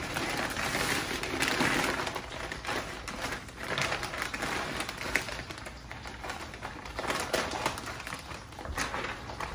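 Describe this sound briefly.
Stiff butcher paper crinkling and rustling as it is folded and tucked tightly around a smoked brisket, in an irregular run of crackles and clicks.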